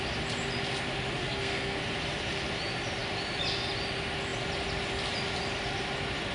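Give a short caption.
Steady outdoor background of distant traffic rumble with a constant low hum, and short high bird chirps here and there.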